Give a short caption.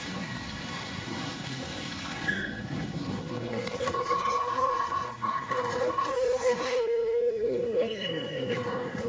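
1936 Ruston narrow-gauge diesel locomotive running as it approaches.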